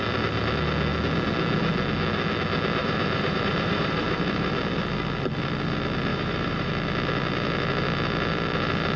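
Steady vehicle engine hum under a constant wash of road and cab noise, the engine note stepping up slightly about one and a half seconds in. A single sharp click about five and a half seconds in.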